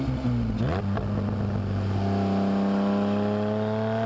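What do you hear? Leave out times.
Roots-type supercharged Toyota 1MZ-FE 3.0 L V6 in a mid-engine MR2, driven hard through a five-speed gearbox. The revs climb and fall several times, with sharp dips at the gear changes before the engine pulls again.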